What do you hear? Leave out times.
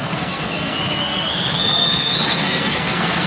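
Steady amusement-park background noise: a low mechanical hum and a faint high whine that slowly dips and rises, under distant voices.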